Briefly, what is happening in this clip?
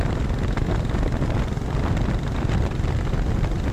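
Wind rushing over the microphone of a moving motorcycle, mixed with engine and road noise from the bikes riding on a wet road.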